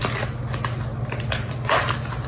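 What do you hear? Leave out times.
Small packaged cosmetics being rummaged through by hand: light clicks, taps and crinkles of plastic and cardboard packaging.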